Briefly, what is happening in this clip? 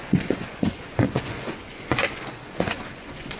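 Footsteps and handling of a hand-held camera.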